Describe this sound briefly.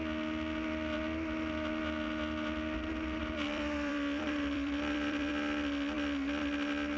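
Motorcycle engine running at high revs while riding, a steady pitched note that sags slightly.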